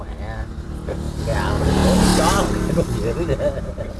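A motor vehicle passing, growing louder to a peak about two seconds in and then fading, under indistinct talking.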